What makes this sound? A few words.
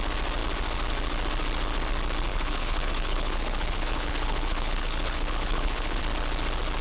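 static noise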